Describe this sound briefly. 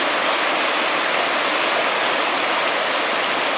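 Small mountain stream running over rocks.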